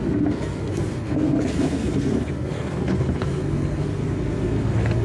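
Steady low mechanical rumble, with a few brief clatters about a half to one and a half seconds in.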